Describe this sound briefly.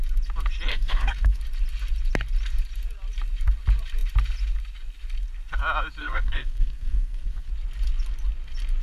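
Mountain bike riding fast down a rough dirt trail: a constant heavy wind rumble on the microphone, with tyre noise and frequent rattling knocks as the bike goes over roots and bumps.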